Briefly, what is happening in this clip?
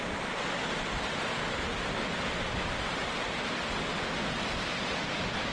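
A fast mountain river rushing over rocks, a steady roar, mixed with wind buffeting the microphone in low gusts.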